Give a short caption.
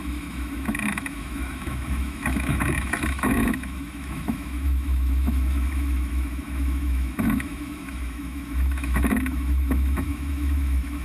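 Low, gusting rumble of wind and water rushing past a sport boat sailing fast, with spray hissing along the hull and a few sharp knocks and splashes.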